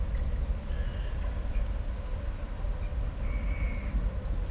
frankfurt/oder, holzmarkt: river bank - the city, the country & me: ambience at the oder river
ambience at the oder river
the city, the country & me: september 27, 2014